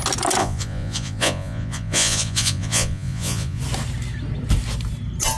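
Irregular metallic clinks and clicks of hand tools as a socket and extension are picked up off the gravel and fitted to a worn Snap-on ratchet on a lug nut, with a quick run of clicks about one and a half seconds in.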